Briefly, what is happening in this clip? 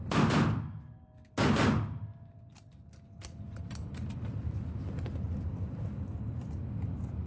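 Mauser C-96 pistol fired indoors.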